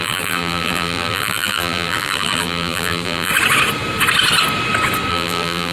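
Baby raccoon chittering while bottle-feeding: about five short bursts of rapid, high-pitched pulsing calls.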